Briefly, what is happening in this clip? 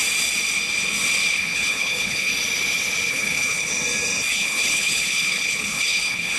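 Dassault Rafale fighter jet's twin Snecma M88 turbofan engines running on the ground, a steady high-pitched whine over a rushing noise.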